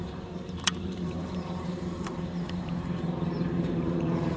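Boat motor running with a steady low hum, with a sharp click about a second in and a few fainter ticks.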